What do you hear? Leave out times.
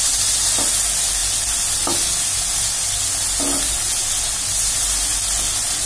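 Paneer cubes sizzling steadily as they fry in oil in an iron kadai.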